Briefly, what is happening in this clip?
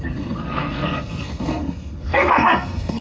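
Puppies whimpering and yipping as they play-fight.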